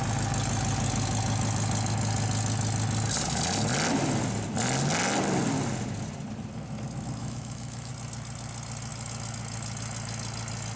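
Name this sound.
truck engine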